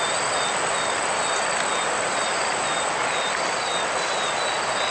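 Insects calling steadily: a continuous high-pitched whine with a short chirp repeating about twice a second, over a faint hiss.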